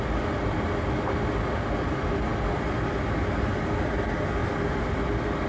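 Steady mechanical whir and hum with no change in pitch, like a fan motor running on the workbench.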